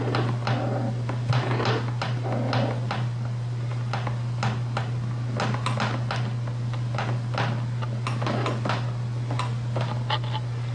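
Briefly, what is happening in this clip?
Irregular sharp clicks and soft rustles as a hand strokes and pats a cat's fur on a hard desk, over a steady low hum.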